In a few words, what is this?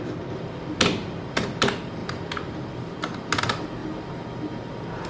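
keyboard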